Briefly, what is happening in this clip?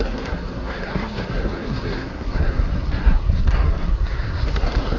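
Mountain bike riding down a dirt forest trail: tyres running over the ground and the bike rattling and knocking over bumps.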